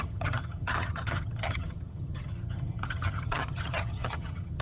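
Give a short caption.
Hot Wheels blister-pack cards being handled and flipped through on store peg hooks: irregular plastic clicks, clacks and crinkles. A steady low hum runs underneath.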